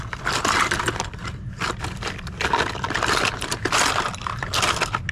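Irregular rustling with light clicks and scrapes as small old collectibles and their packaging are handled and rummaged through by hand.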